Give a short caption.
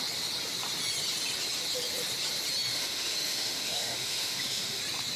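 Outdoor natural ambience with a steady, high-pitched chirring.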